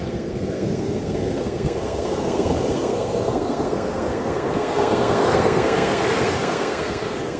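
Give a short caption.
Ocean surf breaking and washing up a sandy beach.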